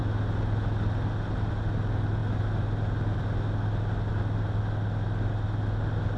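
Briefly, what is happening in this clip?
Yamaha Roadliner motorcycle's V-twin engine running at a steady pitch, under a constant rush of wind and road noise.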